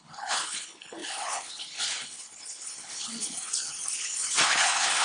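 Chicken and onion masala sizzling in a nonstick kadai, with a few light scrapes of a wooden spatula stirring it in the first couple of seconds. A louder, steady sizzle comes in suddenly near the end.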